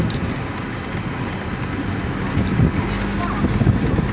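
Wind buffeting the microphone with road noise from a moving car, a steady engine hum coming in about three seconds in.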